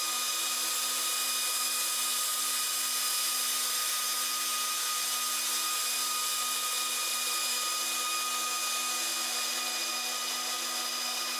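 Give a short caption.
Bitmain S19 ASIC bitcoin miner fitted with an Alpha Miner power supply, running with its cooling fans at speed: a steady, loud rush of air with a high fan whine.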